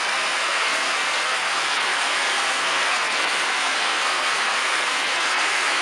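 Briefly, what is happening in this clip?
Steady rain falling, an even hiss with no distinct drops or knocks standing out.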